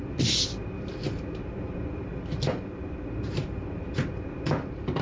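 Kitchen knife mincing an onion on a cutting board: slow, uneven chops, about seven, each a sharp knock of the blade on the board.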